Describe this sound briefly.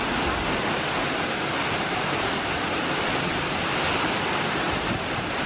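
Reichenbach Falls, a tall waterfall dropping into a plunge pool, rushing with a loud, steady roar of falling water.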